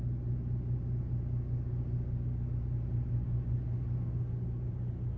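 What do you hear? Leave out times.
Low, steady hum inside the cabin of a Tesla Model 3 sitting stopped.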